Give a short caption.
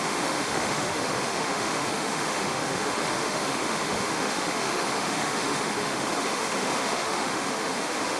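River whitewater rushing steadily through a breaking standing wave, an unbroken noise with no rise or fall.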